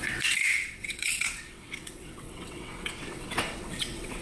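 Close-miked eating sounds: wet chewing and crunchy clicks of a mouthful of snow crab in the first second and a half, then a couple of sharp cracks of crab-leg shell being snapped apart by hand near the end.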